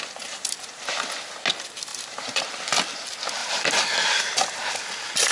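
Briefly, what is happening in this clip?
Scuffs, scrapes and crunching grit from shoes and hands scrambling over crumbly sandstone.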